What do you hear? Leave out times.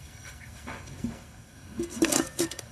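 Aluminium cooking pot set down on a metal stove top.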